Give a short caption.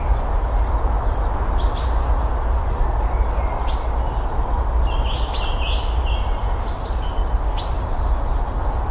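Small birds chirping and calling on and off over a steady outdoor rush with a low rumble.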